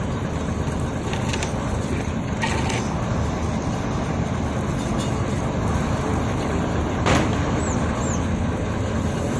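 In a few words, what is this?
crane engine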